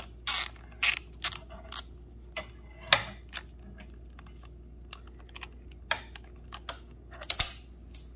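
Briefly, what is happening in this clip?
Irregular light clicks and taps from hands handling tools and small parts close to the microphone, over a faint steady low hum.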